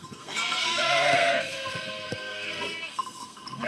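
Sheep bleating in the barn: a long bleat begins about half a second in, and another starts near the end.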